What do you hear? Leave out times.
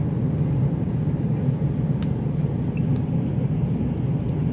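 Steady low background hum.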